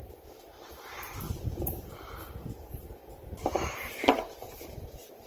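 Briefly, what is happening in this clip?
Hampton Bay Littleton ceiling fan running, its airflow buffeting the microphone in an uneven low rumble. A few short, sharp sounds cut in.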